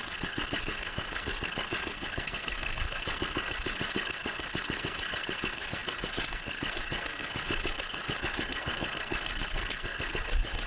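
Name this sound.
stationary engine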